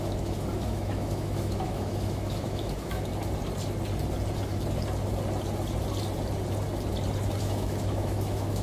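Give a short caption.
Mixed ambience of a running shower and rain: a steady rush of water with scattered drip ticks, over the constant low hum of a washing machine.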